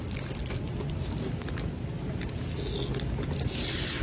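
Clear plastic bag and newspaper wrapping rustling and crinkling as they are eased off a plant pot by hand, with a scatter of small clicks and a louder rustle about three seconds in.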